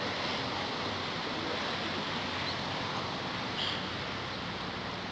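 Steady outdoor rushing noise, with a brief high chirp about four seconds in.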